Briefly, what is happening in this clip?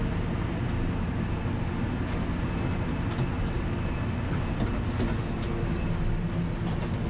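Tractor engine running steadily, heard from inside the cab, while the tractor works a stalk shredder across a sunflower stubble field, with scattered light clicks and knocks.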